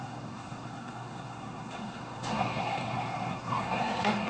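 Steady low mechanical hum from the sewer-camera setup, with rustling handling noise from about halfway and a few sharp clicks near the end, as the camera's push cable is drawn back through the sewer line.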